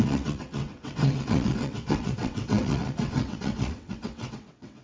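DeWalt jab saw cutting through drywall by hand, rasping in repeated back-and-forth strokes. The sawing stops about four and a half seconds in.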